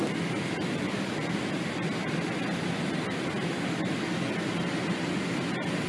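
Steady rushing cabin noise of a jet airliner in flight, engine and airflow noise heard from inside the cabin at a window seat.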